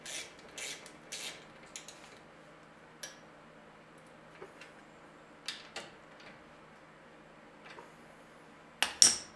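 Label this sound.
hand tool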